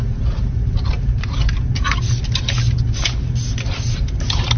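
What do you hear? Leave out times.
A run of short, irregular clicks and rustles from hands handling a cloth bow tie strap and its metal hook at a domestic sewing machine, over a steady low hum.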